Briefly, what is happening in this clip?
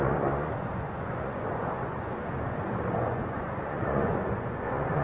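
A low engine rumble that swells and fades.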